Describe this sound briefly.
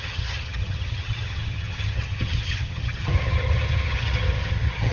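Choppy open-bay water slapping and lapping against a kayak's hull, with a steady low rumble of wind on the microphone.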